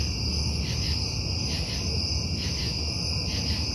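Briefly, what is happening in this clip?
A steady low industrial rumble from a metal-casting plant, carrying at night, with crickets chirping over it in an even, pulsing high-pitched chorus.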